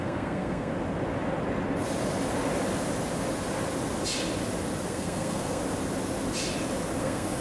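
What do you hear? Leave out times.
Steady drone of paint-booth machinery with a faint hum, under the hiss of a robot's paint spray gun.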